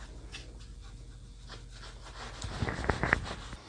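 Ultra-fine Scotch-Brite pad lightly scuffing the lacquered finish of a guitar neck before painting. Faint rubbing, with a few louder scratchy strokes about three seconds in.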